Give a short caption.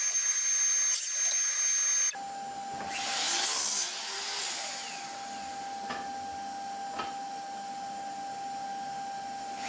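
A sliding compound miter saw and a shop-vacuum-style dust extractor run together.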